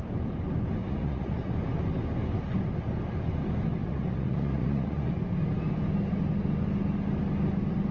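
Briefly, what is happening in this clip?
Wirtgen cold milling machine working on the road surface: a steady diesel engine drone.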